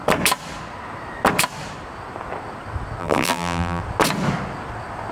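Pneumatic coil nailer firing nails into a rough-sawn trim board: seven sharp cracks, mostly in quick pairs, about a second apart.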